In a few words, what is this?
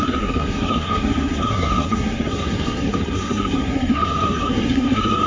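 backup alarm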